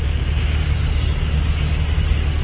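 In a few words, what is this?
vehicle horn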